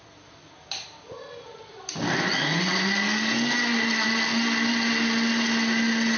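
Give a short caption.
Electric mixer grinder with a steel jar grinding onion, tomato and green chilli into paste.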